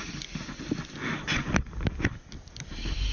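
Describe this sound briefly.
Spinning fishing reel being cranked by hand, with rapid clicking and rustling handling noise close to the microphone.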